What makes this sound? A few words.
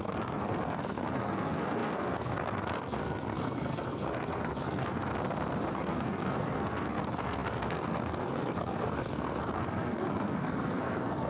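wind noise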